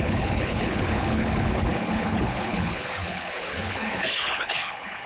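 Steady rushing noise with an engine running underneath, around burning fishing boats being hosed down, and one brief loud burst about four seconds in.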